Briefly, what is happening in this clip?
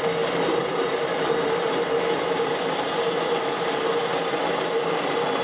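Electric power tool running steadily while it works stainless steel exhaust tubing. A constant motor tone sits under a continuous grinding noise.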